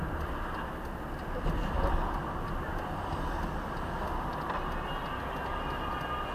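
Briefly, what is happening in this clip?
Road noise inside a moving car's cabin: a steady low rumble of engine and tyres while driving through city traffic at about 55 to 68 km/h.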